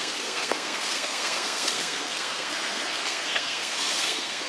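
Steady outdoor background noise, an even hiss with a couple of faint ticks and no distinct event.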